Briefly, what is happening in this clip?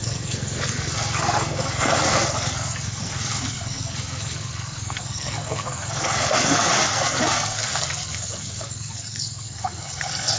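Shallow muddy water splashing and sloshing as a woven bamboo scoop basket is swept through it and lifted out, with water trickling and draining back through the weave, in uneven surges.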